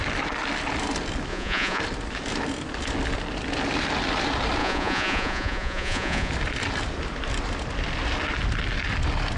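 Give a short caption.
Mountain bike riding down a dirt trail: wind rushing over the microphone, tyres on dirt and gravel, and frequent knocks and rattles from the bike over bumps.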